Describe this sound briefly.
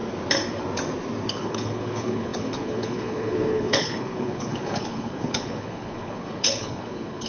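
Allen key and steel screws clicking and clinking against the metal plates of a vacuum laminating press as screws on its upper pressing plate are tightened: scattered sharp metallic clicks at irregular intervals.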